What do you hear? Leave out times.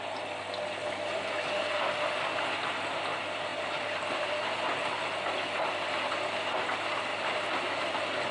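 Front-loading washing machine drum turning in a wash cycle, tumbling wet laundry through water: a steady sloshing hiss over a steady hum, with scattered soft knocks.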